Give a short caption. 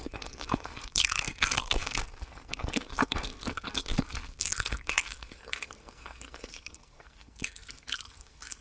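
Close-miked chewing of olbangae-muk, a chewy Korean water-chestnut starch jelly, with dense wet, sticky mouth clicks.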